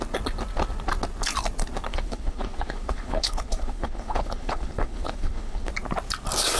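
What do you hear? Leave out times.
A person biting into and chewing ice cream bars close to the microphone: many small sharp mouth clicks, with a few louder bites scattered through.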